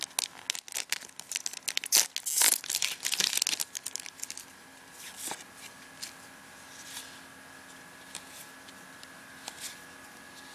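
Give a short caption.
Foil wrapper of a trading-card booster pack crinkling and tearing as it is opened by hand, in scattered bursts.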